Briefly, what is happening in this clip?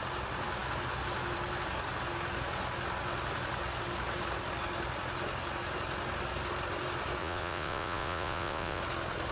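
Fordson County crawler bulldozer's engine running steadily as the machine pushes soil with its blade.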